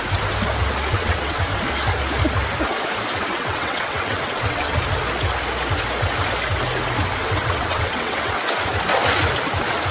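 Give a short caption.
Shallow stream running over rocks, a steady rush of water.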